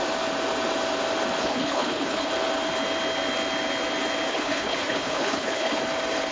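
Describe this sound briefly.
Helicopter cabin noise in cruise flight: a steady, loud rushing noise from the rotors and turbine, with several high steady whining tones over it.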